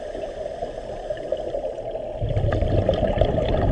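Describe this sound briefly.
Muffled underwater sound heard through a camera housing.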